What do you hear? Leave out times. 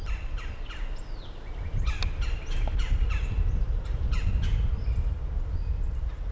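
Birds calling in repeated runs of short, harsh calls, over a loud, steady low rumble.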